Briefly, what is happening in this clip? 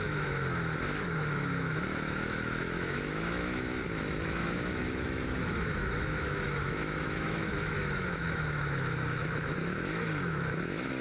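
Race car's engine on the move.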